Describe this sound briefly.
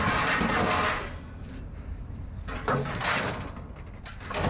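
An engine running.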